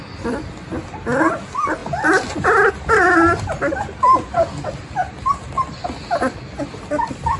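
A litter of 15-day-old golden retriever puppies whimpering and squeaking: many short, high, wavering calls overlapping, most crowded and loudest about one and a half to three and a half seconds in.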